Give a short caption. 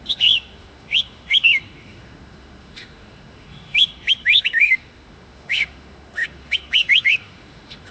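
Red-whiskered bulbul singing.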